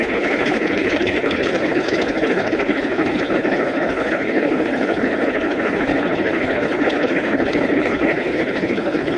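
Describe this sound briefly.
Large-scale model train running along its track, picked up from on board: a steady rolling noise of wheels on rails.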